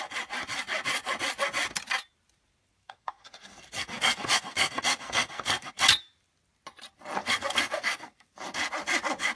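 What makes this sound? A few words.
hand saw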